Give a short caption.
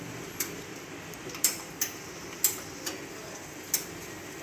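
Expobar two-group espresso machine.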